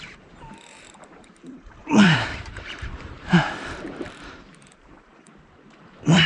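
A man's heavy grunting breaths, four of them, as he strains against a hooked bluefin tuna. Between them come the mechanical winding and clicking of a Daiwa Saltiga spinning reel being cranked.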